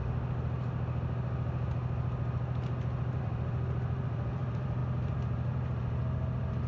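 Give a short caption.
YR-2000 diesel railcar heard from inside: its diesel engine running with a steady low hum under the noise of the wheels on the rails.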